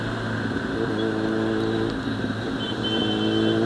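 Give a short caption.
Sport motorcycle engine at speed.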